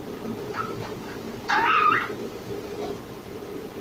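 A budgerigar gives a single short, harsh squawk about two seconds in, with a faint chirp a second earlier.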